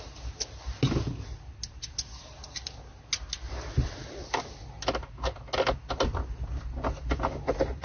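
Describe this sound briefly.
Scattered clicks, taps and light rattles of hands and a screwdriver working at a car's plastic dashboard trim, taking out the screws of the instrument-cluster surround.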